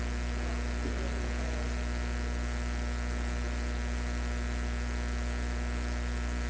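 Steady electrical mains hum: a low, even buzz with a stack of evenly spaced overtones, unchanging throughout.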